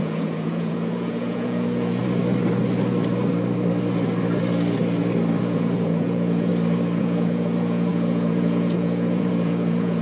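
Car engine running at a steady, unchanging pitch, heard from inside the cabin while driving, with road noise.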